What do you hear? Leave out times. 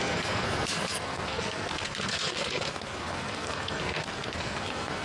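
Steady rain falling.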